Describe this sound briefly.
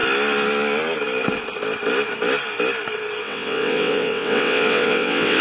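Dirt bike engine running close by, its revs rising and falling in blips as it is ridden slowly through brush, with a few clattering knocks.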